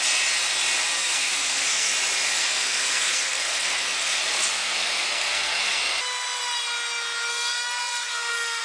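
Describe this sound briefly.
Table saw ripping a long strip of dark hardwood.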